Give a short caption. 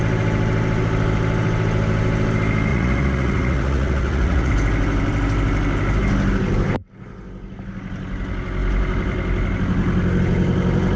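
Fiat 80-90 DT tractor's four-cylinder diesel engine running steadily while driving, heard from inside the cab.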